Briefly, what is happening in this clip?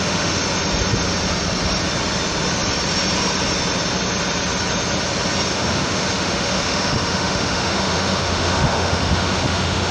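Steady engine and hydraulic drone of a bucket truck running while its Altec AT37G aerial boom moves.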